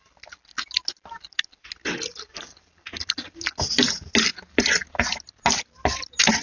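Close-miked chewing and wet smacking of spicy Maggi noodles. It is faint at first, then from about halfway becomes a quick run of loud mouth smacks, several a second.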